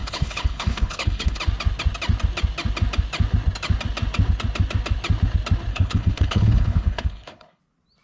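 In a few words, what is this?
motorcycle starter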